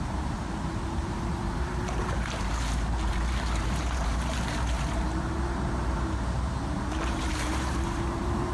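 Wind rumbling on the microphone, with a distant motor droning faintly over it, its pitch slowly rising and falling.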